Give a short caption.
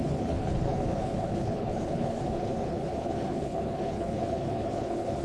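Dark ambient soundscape.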